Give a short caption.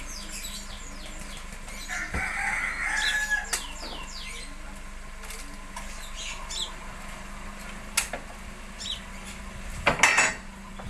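Oil palm fruit bunches being lifted and tossed from a pickup's bed into a truck, with a few sharp knocks as they land, and birds chirping repeatedly over a steady low hum.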